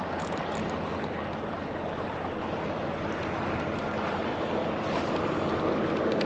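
Steady wind on the microphone and choppy sea water washing around a kayak, growing a little louder near the end.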